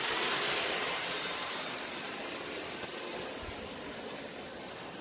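Electric ducted fan of an RC boat running at full throttle: a steady high-pitched whine over rushing air, loudest at first and fading slowly as the boat moves away.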